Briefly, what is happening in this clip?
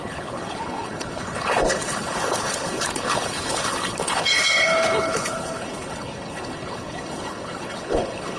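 Steady rush of a shallow stream, with rustling and a couple of sharp thumps from a large fish and a woven bamboo basket being handled.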